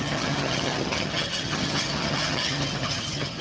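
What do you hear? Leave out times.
Freight train wagons rolling past, wheels clicking over the rail joints.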